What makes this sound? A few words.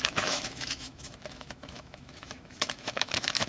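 plastic bag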